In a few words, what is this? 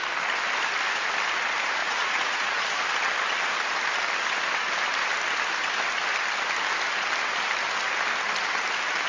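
applause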